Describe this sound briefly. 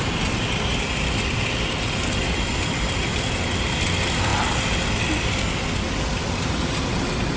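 Water spraying from a hose-end sprayer on a garden hose onto a lawn: a steady hiss of spray.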